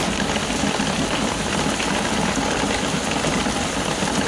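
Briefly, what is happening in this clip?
Rain from a thunderstorm falling steadily and hitting surfaces, an even hiss without a distinct thunderclap.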